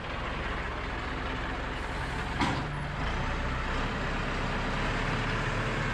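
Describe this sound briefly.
Diesel engine of a Fermec loader running under work, its pitch stepping up and down as the loader handles corn-stalk bales, with a few brief knocks.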